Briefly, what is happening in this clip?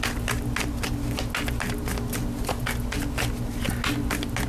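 A deck of tarot cards being shuffled by hand: a run of light, irregular card clicks and flicks.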